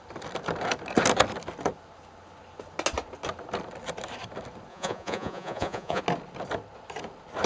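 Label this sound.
plastic packaging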